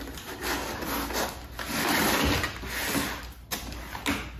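Cardboard scraping and rubbing as a boxed e-bike battery is worked out of its cardboard packing, loudest about two seconds in, with a sharp knock about three and a half seconds in.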